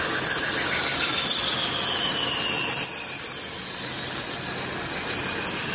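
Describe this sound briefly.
Metal being machined in a workshop, squealing steadily with high pitches that glide up and down.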